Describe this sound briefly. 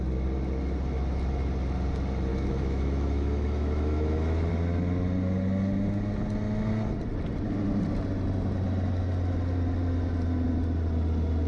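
Suzuki GSX 750 motorcycle engine running on the move.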